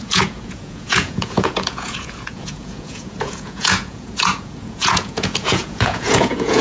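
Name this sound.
slime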